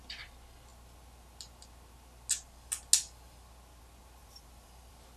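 Small carbon-fibre quad frame parts and screws clicking and tapping together as they are handled and fitted by hand: a few scattered light clicks, with the sharpest ones about two and a half to three seconds in.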